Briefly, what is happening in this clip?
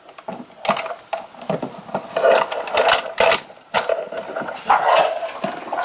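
Insulated electrical wires being pushed through the entry hole of a hardwired Progressive EMS protection unit: irregular scraping, rubbing and clicking as the wires and the unit's case are handled.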